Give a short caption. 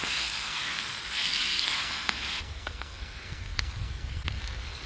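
Ground meat sizzling in a cast iron skillet over a campfire.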